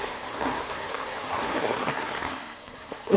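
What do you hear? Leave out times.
Heavy tropical downpour, rain hissing steadily on the ground, palm leaves and river surface.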